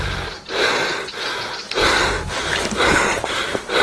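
A person panting heavily close to the microphone, a run of loud, noisy breaths about every half second.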